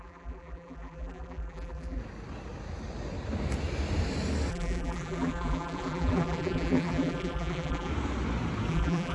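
Diesel train approaching, its engine hum and rumble growing steadily louder.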